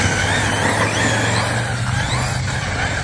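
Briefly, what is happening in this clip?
Arrma Typhon TLR Tuned 1/8-scale electric RC buggy with a Max6 brushless motor, driven hard on loose dirt. The motor's high whine rises and falls with the throttle over the rush of tyres scrabbling on the dirt.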